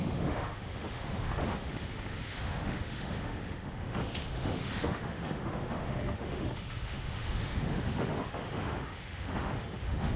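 Wind buffeting the microphone over water rushing and splashing along the bow of a sailboat under way.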